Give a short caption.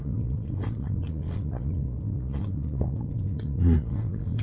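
A man chewing a mouthful of soft tortilla wrap close to the microphone: small wet clicks and smacks of chewing.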